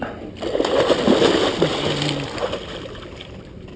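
Water splashing and sloshing, loudest in the first half and fading away toward the end.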